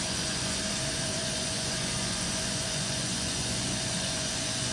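Steady hiss and hum of a CNC machining centre running, with a thin steady whine, as the machine slowly traverses a dial test indicator across a milled aluminium plate.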